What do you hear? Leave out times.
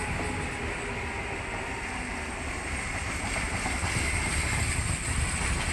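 ICF Medha EMU electric local train approaching and passing close by.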